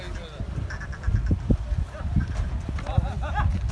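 Hooves of a bull thudding on dry dirt as it is pulled along on a rope, a few dull knocks about a second in, over a steady low rumble.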